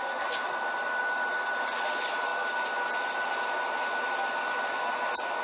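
Steady, loud rushing machine noise with a thin, steady high whine running through it, and a few faint clicks.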